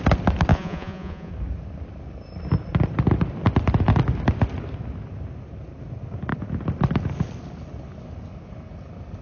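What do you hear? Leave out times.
Aerial firework shells bursting in volleys.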